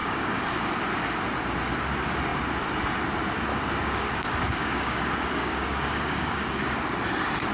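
Steady outdoor wind noise, with a few sharp wooden clacks as sticks are laid across stones over a fire pit, one about halfway through and two close together near the end.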